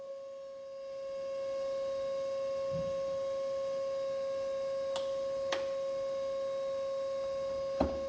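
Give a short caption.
Forklift whining steadily as it works its forks down onto a plastic core tray.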